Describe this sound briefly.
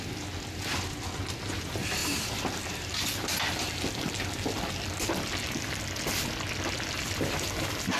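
Thick cream sauce simmering in a skillet, with scattered soft pops and ticks.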